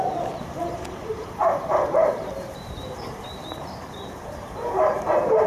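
A dog barking in two short bouts of a few quick barks each, about one and a half seconds in and again near the end.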